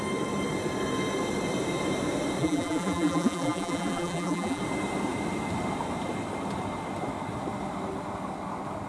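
GWR Intercity Express Train (Class 800/802) passing at speed, a steady rush of wheel and rail noise with thin, high, steady whining tones over it, easing slightly in the last few seconds.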